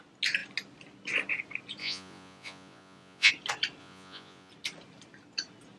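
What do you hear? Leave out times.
Irregular sharp clicks and crackles of boiled crawfish shells being cracked and peeled by hand, with small wet eating sounds between them.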